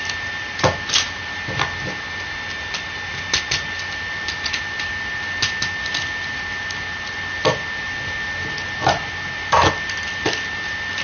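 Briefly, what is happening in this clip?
Plastic K'nex rods and connectors clicking and knocking as they are handled and snapped together on a toy car chassis: a dozen or so scattered sharp clicks.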